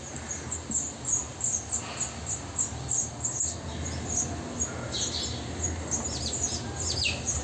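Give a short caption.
House sparrow nestlings giving a fast, continuous series of thin, very high begging cheeps as an adult comes to the nest hole with food, with adult house sparrows chirping over them now and then.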